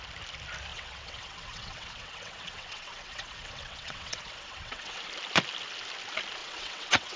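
Pickaxe striking rocky sediment: two sharp hits about a second and a half apart in the second half, with a few lighter knocks, over a steady rushing background noise.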